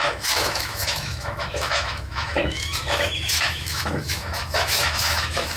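Seven-day-old pit bull puppies whimpering and squeaking as they crawl over one another, with many short snuffles and rustles throughout and a few thin high whines around the middle.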